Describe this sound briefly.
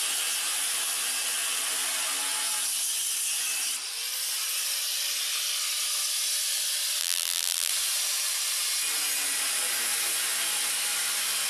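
Corded angle grinder with a cutting disc cutting through a cast-iron grill grate.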